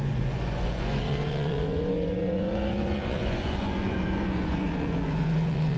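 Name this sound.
motorcycle engine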